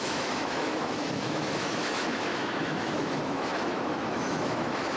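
Double-stack intermodal container train rolling past, its wheels running steadily on the rails.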